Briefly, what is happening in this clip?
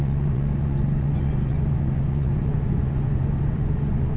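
The Cummins ISX straight-six diesel of a 2008 Kenworth W900L semi running steadily at cruise, a deep even drone with road rumble, heard inside the cab.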